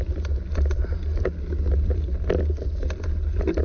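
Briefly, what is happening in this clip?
Mountain bike ridden along a dry dirt singletrack: tyre noise on the dirt, with frequent clicks and rattles from the bike over bumps. A steady deep rumble of wind on the microphone runs under it all.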